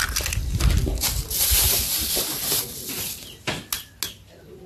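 Raw eggs being cracked with a knife blade into a bowl: a few sharp clicks and taps of the blade on the shells just after the start and again about four seconds in. In between comes a longer rustle, like the plastic bag of eggs being handled.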